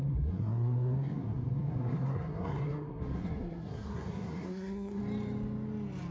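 Car engine revving and accelerating, its pitch rising and falling several times, heard from inside a car.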